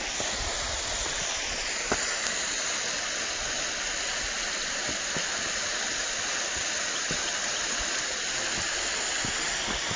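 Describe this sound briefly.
Steady hiss of a shallow creek running over rocks.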